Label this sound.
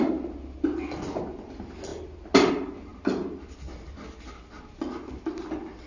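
knocking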